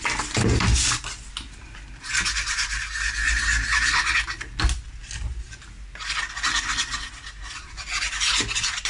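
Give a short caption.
Hands pressing down and rubbing patterned paper flat onto cardstock.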